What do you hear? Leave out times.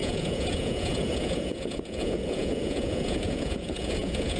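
Steam locomotive running along the track, heard close up from its side: a steady, loud, dense rumble of the engine's running gear and wheels on the rails.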